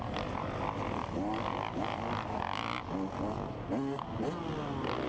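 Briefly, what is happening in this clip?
Several dirt bike engines revving hard at once, among them a two-stroke 2005 Yamaha YZ125, their pitches rising and falling over one another as the bikes race.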